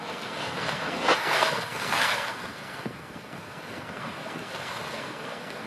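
Outdoor wind noise on the microphone, a steady rushing hiss with two louder gusts between about one and two and a half seconds in.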